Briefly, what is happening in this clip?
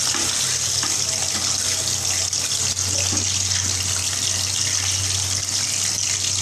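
Raw chicken pieces sizzling in hot oil in a karahi as they are dropped in.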